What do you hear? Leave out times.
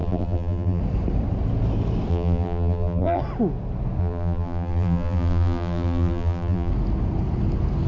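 Wind buffeting the microphone over the wash of water, a steady rushing noise.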